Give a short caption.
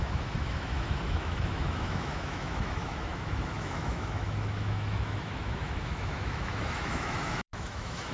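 Small sea waves washing in at the shoreline, a continuous surf noise that swells and eases, with a low wind rumble on the microphone.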